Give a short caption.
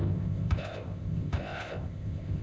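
Tow truck's engine running steadily.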